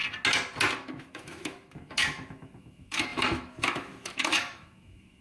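Drum key and snare drum hoop hardware clicking and rattling as the key is worked on the tension rods: a string of irregular sharp metallic clicks and clatters.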